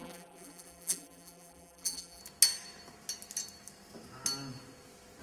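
Scattered sharp clicks and light knocks of hard plastic parts being handled as a corrugated breathing hose is fitted onto a helmet's fitting.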